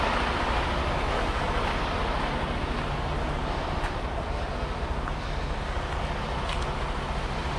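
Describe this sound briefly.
Freightliner semi tractor's diesel engine idling steadily.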